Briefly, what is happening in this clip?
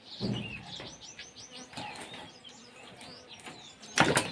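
Small birds chirping, with a few knocks.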